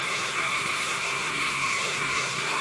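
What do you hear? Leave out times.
Portable sawmill's engine running steadily as its cutting head saws along a log, with a steady pitched hum.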